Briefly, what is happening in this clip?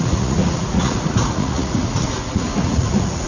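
InterCity 125 High Speed Train's Mark 3 coaches rolling past close by into the platform: a steady wheel rumble with rapid clattering knocks over the rail joints, getting a little quieter as the train runs in to stop.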